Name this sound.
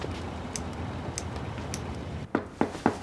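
street ambience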